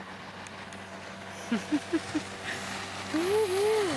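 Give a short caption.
Small outboard motor running steadily, growing gradually louder.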